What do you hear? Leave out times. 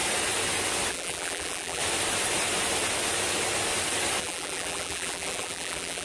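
Heavy rain falling steadily on wet paving and leaves, an even, unbroken hiss of drops.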